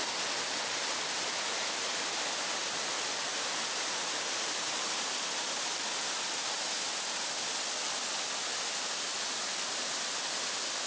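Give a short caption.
Tvindefossen waterfall, heard close up: water pouring and splashing down stepped rock ledges, a steady rushing hiss that does not let up.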